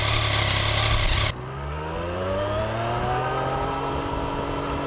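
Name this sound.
motorcycle exhaust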